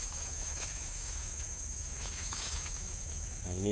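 A steady high-pitched drone of forest insects, with leaves and undergrowth rustling and a few soft crackles as someone pushes through the brush.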